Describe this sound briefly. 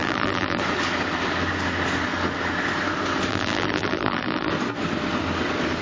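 Caterpillar 385BL ME excavator's diesel engine running steadily under load as the machine digs, a loud low drone with light clatter.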